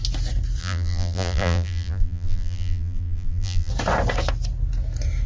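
Pages of a picture book being opened and turned by hand: soft paper rustles and a few light taps, the sharpest about a second in, over a low steady hum.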